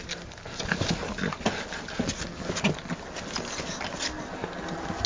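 Four-week-old bullmastiff puppies jostling at close range: scattered small clicks and rustles of paws and bodies in wood shavings, with a few short little vocal noises from the puppies.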